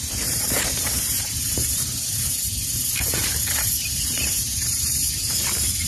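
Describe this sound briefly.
Durian leaves and twigs rustling and brushing close against the phone, with a few sharp clicks.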